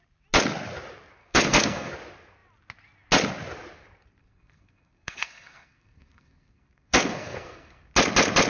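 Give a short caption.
AR-15 rifle in 5.56/.223 fired shot by shot to empty a magazine: about two dozen sharp cracks at an uneven pace.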